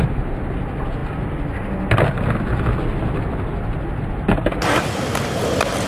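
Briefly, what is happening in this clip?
Skateboard and scooter wheels rolling over the skate-park ramps, with repeated sharp clacks and knocks of decks and wheels landing and striking the ramp surface.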